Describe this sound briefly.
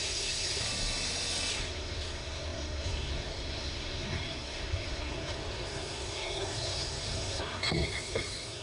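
Glass beer and spirit bottles clinking against each other as they are set into wooden shelves.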